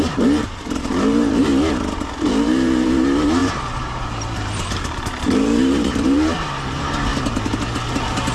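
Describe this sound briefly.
300 cc fuel-injected two-stroke dirt bike engine being revved in about six short bursts of throttle, each rising and falling in pitch, over a steady low engine drone.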